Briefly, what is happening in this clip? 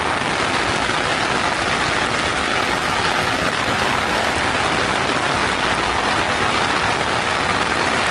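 Steady summer rain falling, an even hiss that holds at the same level throughout.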